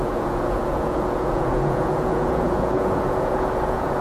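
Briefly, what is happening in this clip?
Steady road and engine noise of a car being driven: an even low rumble with a faint steady hum.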